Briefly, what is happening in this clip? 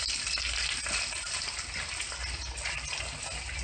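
Mince and onions sizzling in a frying pan, with a metal utensil stirring and scraping through them in faint, irregular ticks.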